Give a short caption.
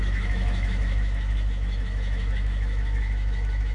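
1984 GMC 3500's rebuilt 350 V8 with a Quadrajet carburettor running steadily on a cold start.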